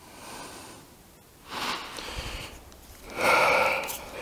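A man breathing out heavily three times, like sighs, each louder than the one before, the third near the end.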